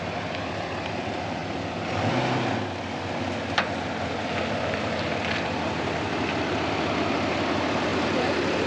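Vehicle driving along: a steady engine hum under even road noise, with a brief low rumble about two seconds in and a single sharp click a little later.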